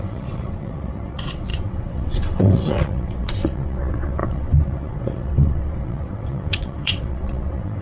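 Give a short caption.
Scattered small clicks and light knocks of electrical leads, plugs and alligator clips being handled and fitted on a desk.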